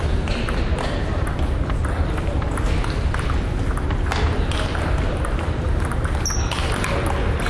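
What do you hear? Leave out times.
Table tennis rally: the ball clicking sharply off the paddles and the table, many times over, in a large gymnasium hall. Voices carry in the background.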